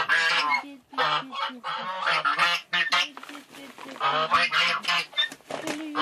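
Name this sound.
goose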